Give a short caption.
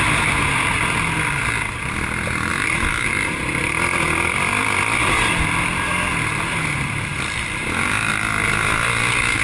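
ATV engine under racing load, revving up and easing off again and again with the throttle as the quad rides over rough dirt trail. The sound is picked up close by a camera mounted on the machine.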